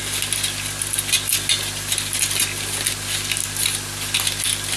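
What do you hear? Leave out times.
Irregular small metallic clicks and scratches as fine resistance wire on a hair dryer's heating element is twisted together by hand, over a steady low hum.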